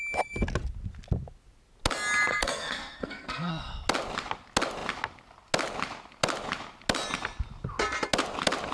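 A competition shot timer gives a short beep under half a second in, then a Glock pistol fires a rapid, uneven string of about a dozen shots, with metallic clangs and rings from steel targets being hit.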